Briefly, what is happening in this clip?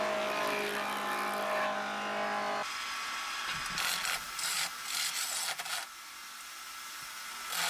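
A planer (jointer) runs with a steady motor hum as a square wooden axe-handle blank is fed over its cutter head.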